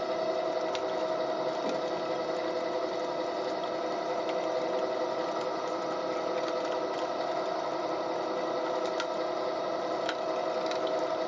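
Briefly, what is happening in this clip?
REX 6590 gear-driven pipe threading machine running steadily while its die head cuts a thread on the pipe: an even gear whine of several steady tones, with faint scattered clicks.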